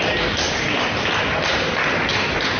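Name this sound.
applause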